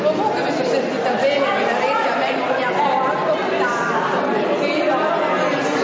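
Chatter of many people talking at once, with overlapping conversations and no single voice standing out.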